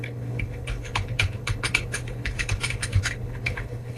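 Computer keyboard keys tapped in a quick, uneven run of faint clicks, several a second, over a low steady hum.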